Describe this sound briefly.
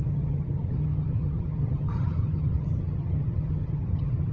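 Steady low mechanical hum that holds unchanged throughout.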